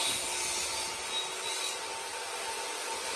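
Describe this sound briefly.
Benchtop table saw running.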